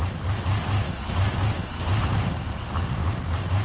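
A motor vehicle engine running with an uneven low throb.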